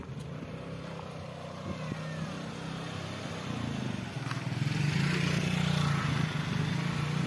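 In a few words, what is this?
vehicle engine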